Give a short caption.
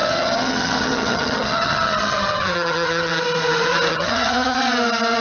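Eachine Wizard X220 racing quadcopter in flight, its four brushless motors and propellers whining steadily. The pitch swells and sags smoothly several times as the throttle changes.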